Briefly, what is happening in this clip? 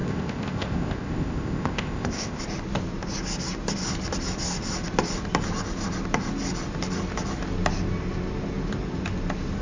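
Stylus scratching and rubbing on a graphics tablet in short strokes, with a few sharp clicks and a steady low hum underneath.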